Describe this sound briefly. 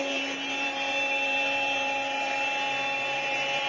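CNC router running steadily, its spindle whining in several steady tones over a continuous cutting noise as it machines nylon.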